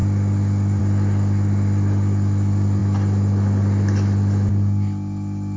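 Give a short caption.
Hot air rework station blowing on a laptop motherboard to desolder the CD3301 chip: a steady blower hum.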